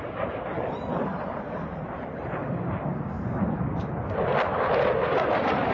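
Jet aircraft engine noise from a display jet flying over, growing louder and turning crackly from about four seconds in.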